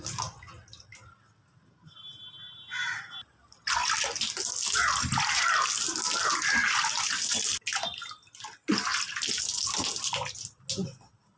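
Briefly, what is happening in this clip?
Water splashed from cupped hands onto the face and rubbed over the skin, washing off a dried face pack.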